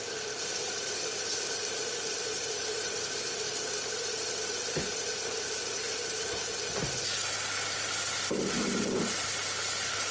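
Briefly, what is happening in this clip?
Food cooking in a pot on the stove: a steady sizzling hiss with a steady hum under it and a few faint knocks.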